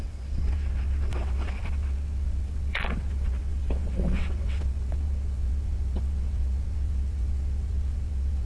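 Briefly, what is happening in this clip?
Steady low electrical mains hum.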